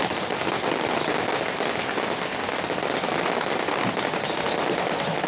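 A steady, dense crackling patter of many fine clicks.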